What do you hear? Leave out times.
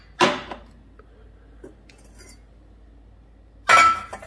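Hard clinks of tableware on the coffee machine's metal drip tray.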